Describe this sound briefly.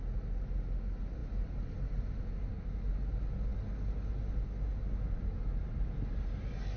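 Steady low rumble of a car driving along a road, heard from inside the cabin: engine and tyre noise.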